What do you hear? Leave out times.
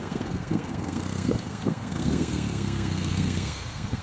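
Motorcycle engine running at low speed, its revs rising and easing.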